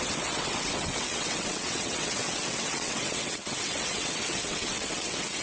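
Heavy rain pouring down in a dense, steady hiss. It cuts off abruptly near the end.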